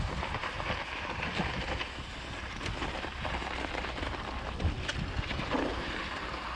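Mountain bike rolling over snow: tyres crackling and crunching in the snow, with a few sharp clicks from the bike, and wind rumbling on the microphone.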